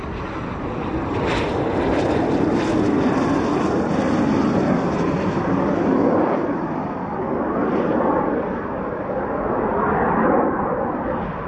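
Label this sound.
jet engine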